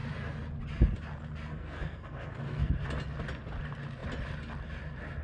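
Class C motorhome creeping along a rutted dirt track, its engine running with a steady low hum and the body rattling, with two dull thumps about a second in and just before three seconds.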